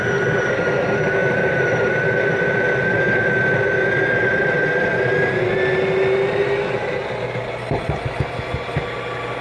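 Breville Barista Pro's built-in conical burr grinder running steadily, grinding an espresso dose into the portafilter. It gets quieter about six and a half seconds in, with a few knocks about seven and a half seconds in.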